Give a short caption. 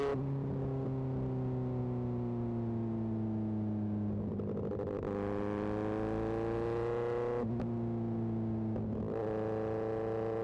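Motorcycle engine, heard from the rider's position, pulling through the gears in traffic: its pitch climbs under throttle, breaks off at each gear change, and sinks slowly as the throttle is rolled off, several times over.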